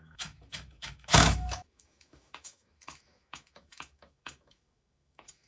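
Hand pump with gauge being squeezed to pressurise a two-stroke hedge cutter's crankcase for a leak test: a string of sharp clicks from the pump handle at uneven spacing, roughly two a second. About a second in, before the clicks start, there is a loud half-second burst of noise.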